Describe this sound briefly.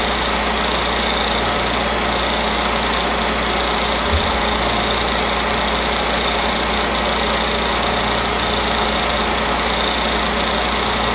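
16mm film projector running: a steady mechanical whirr and clatter of the motor and film transport, with a constant high whine.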